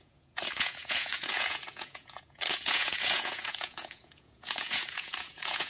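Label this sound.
plastic bag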